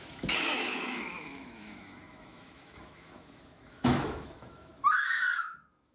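A sudden loud bang that rings out and fades over about a second and a half, a second sharp bang about three and a half seconds in, then a short high-pitched cry just after, before the sound cuts off abruptly.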